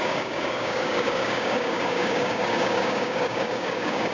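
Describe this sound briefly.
Steady road and engine noise heard inside the cabin of a car driving at highway speed on paved road, with a constant low hum.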